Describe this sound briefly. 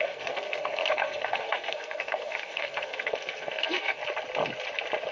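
Underwater reef crackle: a dense, steady crackling of many small clicks, with a few louder pops scattered through.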